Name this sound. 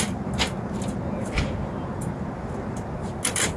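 cage trap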